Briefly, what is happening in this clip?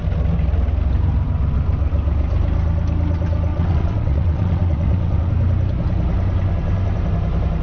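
UTB 445 tractor's diesel engine running steadily, heard from inside its cab, with scattered clicks and rattles.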